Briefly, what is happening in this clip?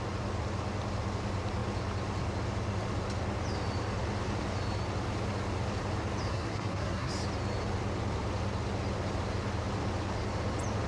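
Steady roar of wind from a large, violent wedge tornado close by: an unbroken rushing noise with a low rumble underneath.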